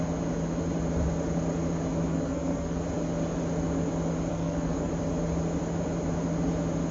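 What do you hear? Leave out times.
Steady hum with an even hiss underneath, unchanging throughout.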